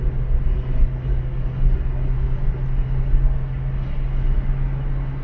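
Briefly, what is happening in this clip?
Road noise of a car driving on a motorway: a steady low rumble of tyres and engine.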